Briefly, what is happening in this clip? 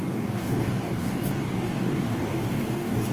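A steady low rumbling noise that stays at an even level, with a few faint light clicks.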